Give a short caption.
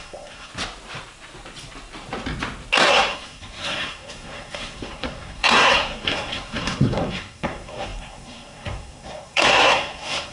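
Cordless nail gun firing nails into wooden wall trim.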